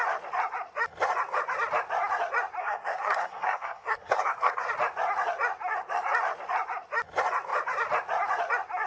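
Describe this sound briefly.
Dogs yapping and barking rapidly and without pause.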